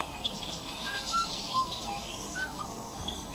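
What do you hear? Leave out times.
Many small birds chirping continuously in the background, with a faint steady high tone under them.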